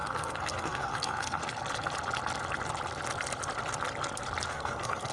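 Chicken pieces in coconut milk bubbling at a full boil in a stainless steel pot: a steady bubbling hiss dotted with many small pops.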